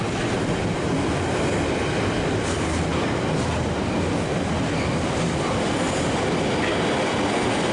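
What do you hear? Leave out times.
Container freight train wagons rolling steadily past at speed, a continuous rumble and rattle of wheels on rails.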